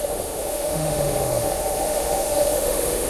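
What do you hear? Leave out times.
An engine running steadily with a low hum.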